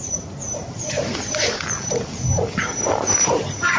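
Australian shepherd puppy whimpering in short bursts, louder toward the end, with a high chirping repeating about three times a second behind it.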